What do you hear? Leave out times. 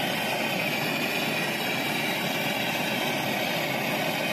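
Handheld gas brazing torch flame burning steadily against copper pipe joints, heating the brazed joints of an air-conditioner filter drier to unsolder it for replacement.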